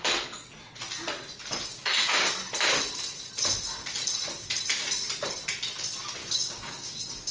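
Babies' toys knocking and rattling against plastic high-chair trays: irregular clattering knocks and rattles throughout.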